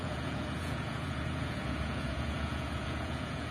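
Tanker truck's engine running as it drives away, a steady low rumble that slowly fades.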